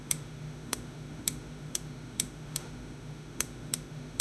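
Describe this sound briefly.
Opened micro switch with its cover removed, its leaf-spring contact snapping over as the actuator is pressed and released.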